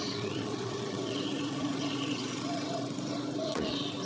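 A steady low motor hum, with faint high chirps and one sharp click just before the end.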